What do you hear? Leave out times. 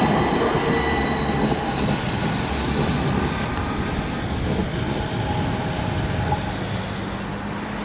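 A tram passing on street track.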